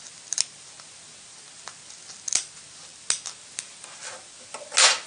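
Small scissors snipping faux fur fabric stretched over a plastic shell: a few short, sharp snips at uneven intervals, making a small slit. A louder clack comes near the end.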